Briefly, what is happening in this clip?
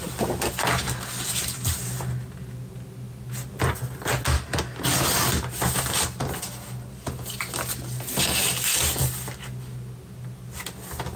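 Sliding-blade paper trimmer cutting cardstock: a few short scraping strokes as the blade carriage runs along the rail, with knocks and shuffling as the card is positioned and moved.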